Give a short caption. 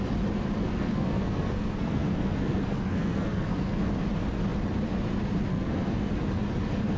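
Steady engine and tyre road noise inside a moving car's cabin.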